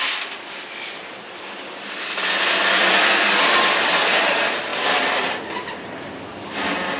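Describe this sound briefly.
Freight train of covered hopper cars rolling past, steel wheels running on the rails with a steady rattle.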